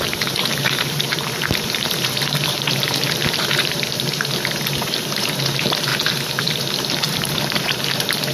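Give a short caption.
Thick kaldereta stew sauce bubbling in the pan, a dense run of small irregular pops, as it simmers down on low heat to reduce.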